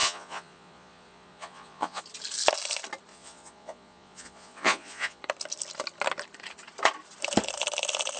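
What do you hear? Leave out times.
Ice cubes clinking and rattling in a pint glass of iced coffee as it is made and stirred. There are several bouts of quick clinks.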